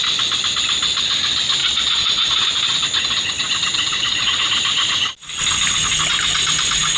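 Chorus of calling insects and frogs: a fast, even pulsing of about ten beats a second with a steady high whine above it, cut off briefly about five seconds in.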